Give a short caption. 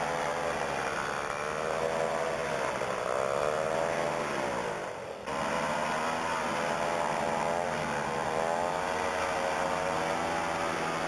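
Paramotor's two-stroke engine running, its pitch wavering up and down.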